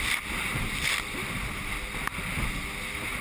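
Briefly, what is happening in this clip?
Sea-Doo personal watercraft running at speed over choppy water: a steady drone of engine and rushing water and wind, broken by several sharp slaps as the hull hits the chop.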